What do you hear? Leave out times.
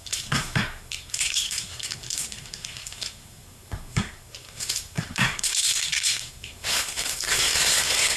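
Woodless colored pencils clicking against each other and tapping down onto paper as a few are picked out and laid on the table.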